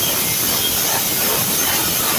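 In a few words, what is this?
hand files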